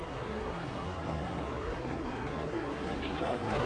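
Launch noise of a ULA Vulcan rocket's two BE-4 engines and two solid rocket boosters during the first seconds of ascent: a steady, deep, noisy rumble that swells briefly near the end.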